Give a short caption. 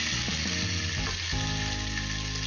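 Salmon fillets sizzling on the hot grill grate of a Ninja Foodi Smart XL Grill, a steady hiss, with a few light knocks as fillets are set down.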